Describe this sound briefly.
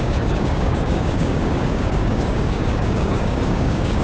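Colored pencil scratching on paper in continuous back-and-forth shading strokes.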